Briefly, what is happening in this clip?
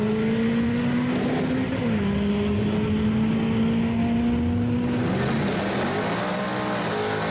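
A pickup truck and a car launching side by side down a drag strip.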